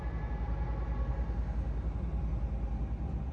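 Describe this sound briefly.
Fire truck siren winding down, a steady whine sliding slowly lower in pitch, over a low engine rumble.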